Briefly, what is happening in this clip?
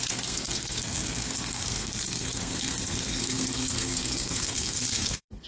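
Water gushing steadily onto the soil of a vegetable bed as it is flooded.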